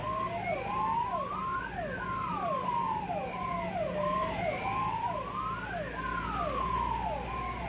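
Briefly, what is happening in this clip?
Ambulance siren sounding continuously.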